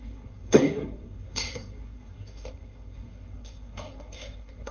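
A glass wine bottle set down on a wooden counter with a sharp knock about a second in, a second softer knock shortly after, then a few light clicks of a spoon stirring oats in a stainless-steel bowl.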